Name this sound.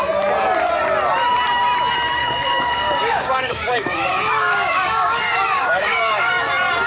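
baseball bat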